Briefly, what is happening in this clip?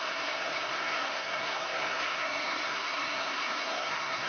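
Circa 1948 Gorton 8-1/2D milling machine running: a steady mechanical whine with a broad hiss.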